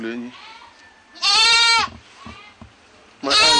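Two loud, drawn-out calls about two seconds apart, each just under a second long, with brief bits of a man's speech around them.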